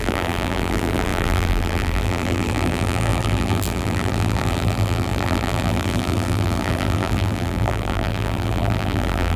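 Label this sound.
dump truck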